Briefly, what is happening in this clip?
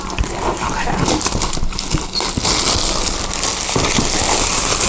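Plastic wrapping crinkling and tearing as it is pulled off a cardboard box.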